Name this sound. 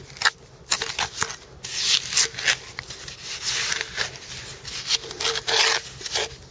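trowel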